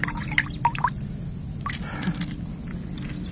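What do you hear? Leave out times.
Shallow stream water splashing and dripping as a hand dips in and lifts out while picking river snails off the bottom, with water running off the fingers in short, irregular splashes and drips.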